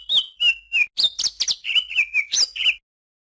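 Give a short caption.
Cucak hijau (greater green leafbird) singing.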